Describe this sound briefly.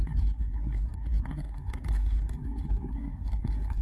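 Steady, loud low wind rumble buffeting the microphone of a camera moving along a road, with scattered faint ticks and taps over it.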